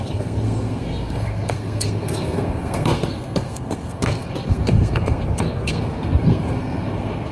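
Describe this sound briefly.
Basketball bouncing and striking the hoop: many sharp thuds at uneven intervals, a few louder than the rest.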